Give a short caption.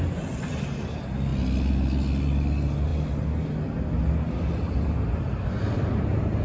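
Street traffic with trucks passing and pulling away.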